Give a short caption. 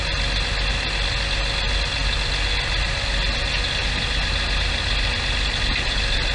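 The grab lorry's diesel engine running steadily and faintly at a distance, keeping a level hum while it powers the loader crane's hydraulics.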